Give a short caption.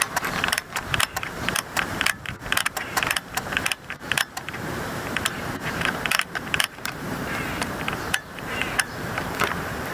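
Eastern box turtle biting at worms on a stone paver.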